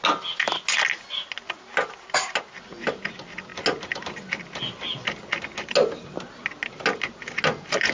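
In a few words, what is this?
handling clicks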